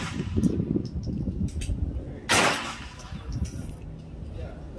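Ruger Mark IV Tactical .22 LR pistol firing single shots: the tail of one sharp crack right at the start, and another about two and a half seconds in.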